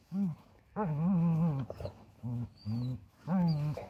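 Dogs in rough play, one giving a string of short pitched growl-whines: about five calls of under a second each, with brief gaps between them.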